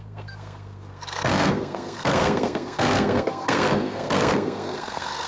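Minigun on a vehicle-mounted remote weapon station firing five short, loud bursts in quick succession, each about half a second long, as it runs a pre-programmed sequence of targets on its own. A steady low hum comes before the first burst.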